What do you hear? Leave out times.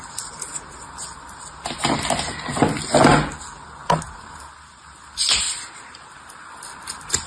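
A small blade cutting and scraping hard, dried soap: many short crisp clicks and cracks as small pieces snap off.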